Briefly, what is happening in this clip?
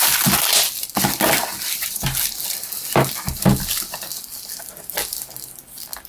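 Scissors cutting the seal on a cardboard product box: crinkling and rustling of the packaging with several sharp snips and clicks in between.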